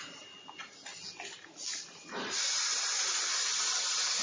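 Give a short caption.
Rustling, scraping and a few knocks as hands pull apart plastic battery connectors and move the wiring inside an electric scooter's deck.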